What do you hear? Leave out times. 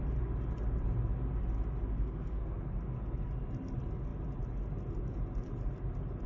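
Steady low rumble of engine and tyre noise heard inside a moving car's cabin.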